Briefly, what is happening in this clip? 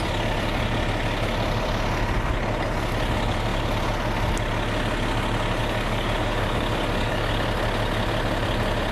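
Large truck engine, most likely the fire engine on scene, idling steadily.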